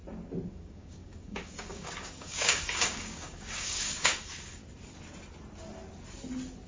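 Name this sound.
rustling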